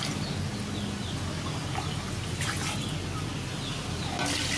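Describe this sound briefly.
Water splashing and trickling in an aluminium basin as a slab of pork skin is washed by hand.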